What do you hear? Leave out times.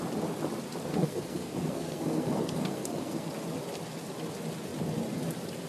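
Steady rain falling during a thunderstorm.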